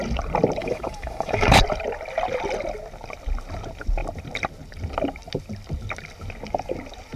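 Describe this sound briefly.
Muffled underwater water noise, a low churning wash recorded with the camera submerged.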